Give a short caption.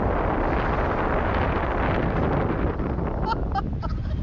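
Heavy wind buffeting the microphone of a camera on a moving car, a loud, rumbling rush over the car's road noise.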